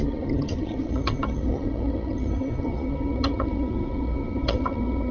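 Buttons on a SUNLU FilaDryer S1 Plus filament dryer's control panel being pressed: a series of short, irregular clicks over a steady low hum.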